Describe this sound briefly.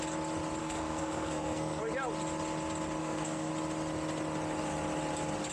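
MerCruiser MPI boat engine running steadily at full throttle, about 4700 RPM, mixed with a rush of wind and water.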